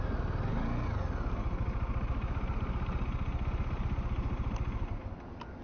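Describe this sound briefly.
Bajaj Dominar 400's single-cylinder engine running while riding.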